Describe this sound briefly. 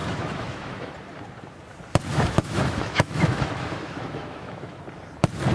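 Aerial fireworks shells bursting in a display.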